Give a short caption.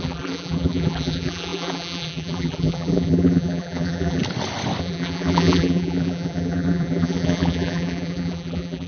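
Small waves washing in over a pebble shore, with wind rumbling on the microphone in gusts.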